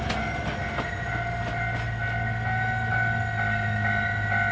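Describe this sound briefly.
Alishan Forest Railway train running, heard from a passenger car: a low engine rumble that changes pitch a couple of times, wheels clicking over the rail joints, and a steady high squeal from the wheels.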